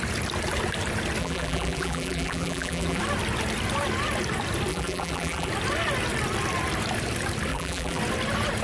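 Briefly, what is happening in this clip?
Shallow creek water trickling and babbling over rocks, a steady rushing.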